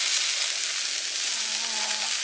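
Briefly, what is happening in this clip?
Slices of beef sizzling steadily on a hot cast-iron griddle pan over a camping gas burner.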